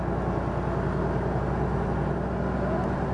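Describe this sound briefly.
Running sound heard inside a KiHa 110 series diesel railcar.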